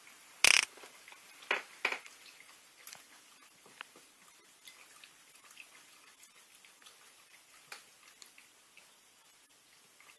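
Welsh corgi lapping water from a bowl while lying upside down: a run of small, irregular wet clicks, with three louder clicks between about a half and two and a half seconds in.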